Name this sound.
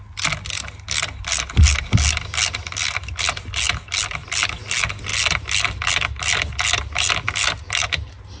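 ratchet wrench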